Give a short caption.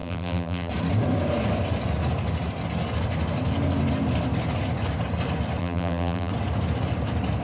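Top Sportsman drag-race car engines.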